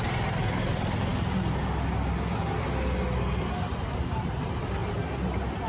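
Steady road-traffic noise with a low rumble of passing vehicles.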